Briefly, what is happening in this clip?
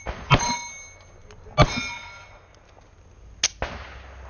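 Pistol shots at steel plate targets.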